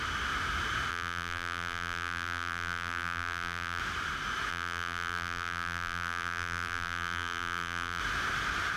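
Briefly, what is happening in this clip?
Freefall wind rushing steadily over a skydiver's camera microphone, loud and even throughout, with a low buffeting rumble underneath.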